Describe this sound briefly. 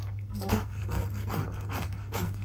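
Close-up eating sounds: food being chewed with a crunch, and a string of short irregular clicks and scrapes of a knife and fork against the plate, over a low steady hum.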